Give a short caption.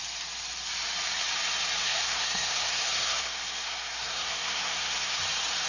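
Onion, bacon and minced garlic stir-fried in olive oil in a nonstick frying pan with a spatula. It opens with a run of sharp taps and clicks.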